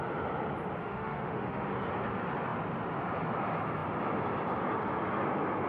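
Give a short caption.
Jet noise from the Frecce Tricolore formation of Aermacchi MB-339 jet trainers flying past overhead.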